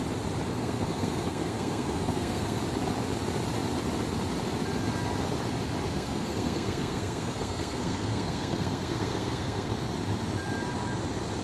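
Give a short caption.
Shiploader loading iron ore: ore pouring down the chute into a bulk carrier's hold, with the loader's machinery running, making a loud, steady rush of noise.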